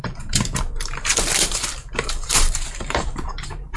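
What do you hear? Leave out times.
Crinkling, tearing and clicking of plastic wrap and cardboard as boxes of 2021 Inception baseball cards are opened, in irregular crackly stretches broken by short silent gaps.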